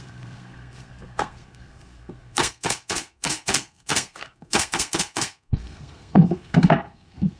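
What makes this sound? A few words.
nail gun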